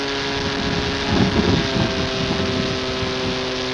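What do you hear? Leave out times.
Electric brushless outrunner motor and propeller of a foam RC aerobatic plane whining steadily, heard from a camera on board. The pitch shifts a few times as the throttle changes.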